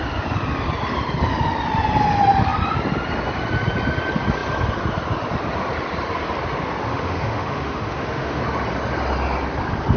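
A distant emergency-vehicle siren wailing, its pitch sliding slowly down and back up and fading out past the middle, over a steady rumble of traffic.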